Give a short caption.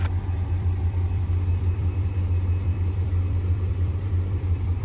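Caltrain MP36 diesel locomotive (EMD 16-645 two-stroke prime mover) running with a steady, unchanging low rumble.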